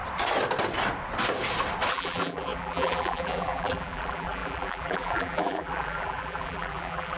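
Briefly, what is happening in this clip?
A steel parts-cabinet drawer slides open, with the clatter and rattle of loose metal parts being rummaged inside.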